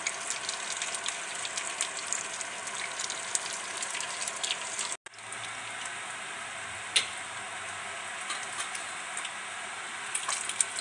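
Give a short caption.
Tilapia (mujair) frying in shallow oil in a nonstick wok: a steady sizzle with many small crackling pops.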